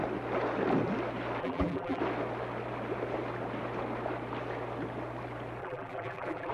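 A canoe running swift water: rushing, splashing river water with irregular splashes from the paddle.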